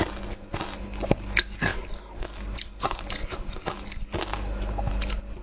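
Crushed ice dusted with matcha powder crunching as it is bitten and chewed, close to a clip-on microphone: a dense, irregular run of sharp crackles.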